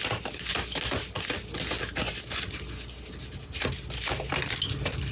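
A deck of tarot cards being shuffled by hand: faint, scattered flicks and taps of card against card, with a short pause a little past halfway.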